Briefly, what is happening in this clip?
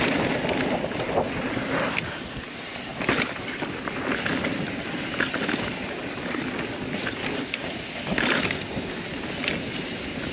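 Wind rushing over the camera microphone and tyres rolling on a dirt trail as a 2021 Rocky Mountain Altitude mountain bike descends at speed. Irregular knocks and rattles come through as the bike hits bumps.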